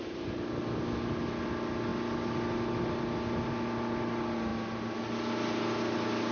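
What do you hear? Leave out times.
Outboard motor driving a boat at speed over open water, with wind buffeting the microphone and water rushing past the hull.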